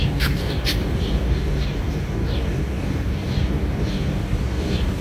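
Street ambience: a steady low rumble of city traffic, with two sharp clicks in the first second and faint, short high chirps recurring about once a second.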